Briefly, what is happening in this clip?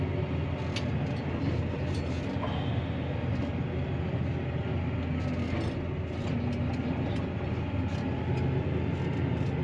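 Claas Arion 650 tractor's six-cylinder diesel running steadily under load, heard from inside the cab while it drives over a silage clamp, with scattered sharp clicks and rattles.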